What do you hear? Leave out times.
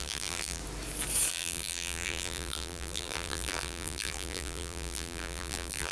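People chewing and biting food.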